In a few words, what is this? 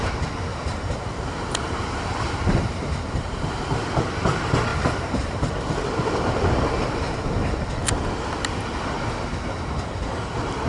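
train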